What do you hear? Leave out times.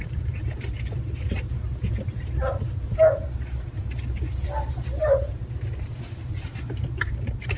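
Puppies yipping.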